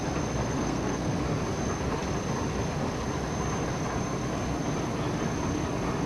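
High-speed rotogravure printing press running: a steady mechanical noise from rollers carrying the printed film web at speed, with a thin, steady high whine over it.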